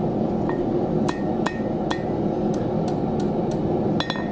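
Blacksmith's hand hammer striking the two tines of a twisted quarter-inch mild-steel fork against a steel anvil, about ten light, irregular blows. Several leave a short high ring, and two strikes come close together near the end.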